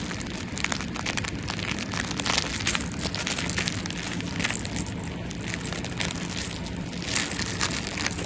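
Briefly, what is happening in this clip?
A kitten wrestling a plush toy, hugging, biting and kicking it: a busy run of rustling, crinkling and sharp clicking noises as its paws and claws work the toy.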